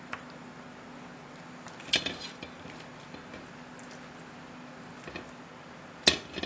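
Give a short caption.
A wooden spoon tapping and scraping against a stainless steel mixing bowl and a small glass bowl as food is stirred and spooned out: scattered light clinks and knocks.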